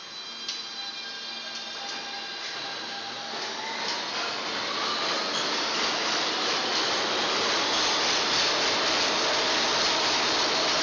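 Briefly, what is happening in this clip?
R160B subway train with Siemens propulsion pulling out and accelerating past.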